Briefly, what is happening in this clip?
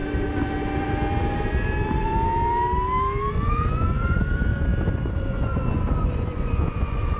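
Energica Ego electric motorcycle's motor whining under way, over heavy wind rush.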